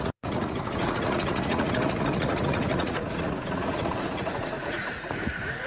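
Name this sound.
bulldozer, snowmobile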